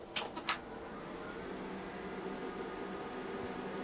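Two sharp clicks about a third of a second apart as the Quantel DPB-7001 Paintbox is switched on with its front-panel button held down. Then the powered-up rack hums steadily, slowly getting a little louder as it runs up.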